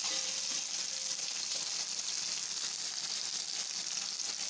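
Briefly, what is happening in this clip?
Masala-marinated Indian mackerel shallow-frying in hot oil on a dosa tawa, sizzling steadily.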